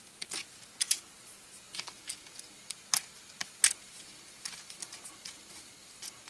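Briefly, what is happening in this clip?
Plastic LEGO pieces clicking and tapping against each other and the LEGO baseplate as they are handled: faint, scattered light clicks at irregular intervals.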